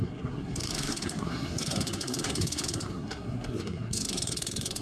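Fishing reel's drag clicking rapidly as line is pulled off by a hooked white sturgeon making a run. It comes in three bursts, the last starting about four seconds in, over a steady low rumble.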